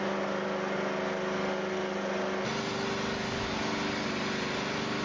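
The missile transport-loading unit's machinery runs with a steady mechanical hum as it raises the missile upright. The hum's pitch steps up slightly about halfway through.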